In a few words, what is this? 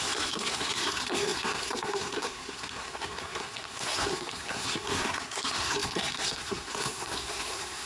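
fishing net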